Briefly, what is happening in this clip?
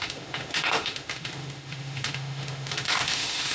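Fried rice sizzling in a wok while a wooden spatula stirs and scrapes it.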